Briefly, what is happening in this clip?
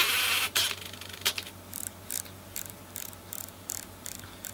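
Sony NEX camera.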